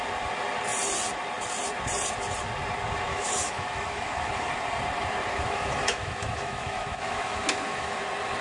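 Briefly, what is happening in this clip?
Wood lathe running with a steady motor hum while a hand-held chisel scrapes into a spinning mahogany vase blank.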